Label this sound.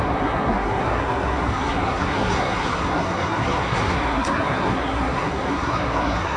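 traffic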